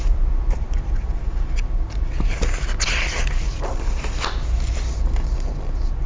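A picture book being handled and its page turned: a few sharp paper clicks and a short rustle about three seconds in, over a low room hum.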